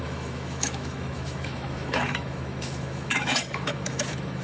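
Brass hand-lever juice press clinking and clanking as it is worked to squeeze pomegranate halves: several sharp metallic knocks, two of them longer and rougher, over a steady low hum.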